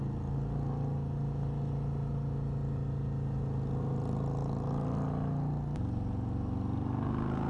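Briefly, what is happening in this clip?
Harley-Davidson touring motorcycle's V-twin engine running under way, heard from the rider's seat.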